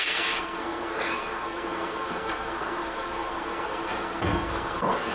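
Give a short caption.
Bedding and a wooden bed frame as a person throws off a heavy comforter and gets out of bed.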